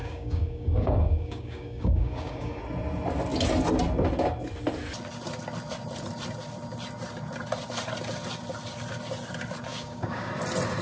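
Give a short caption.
Kitchen tap running into a stainless steel sink while dishes are rinsed by hand, with a few knocks of dishes before the water starts.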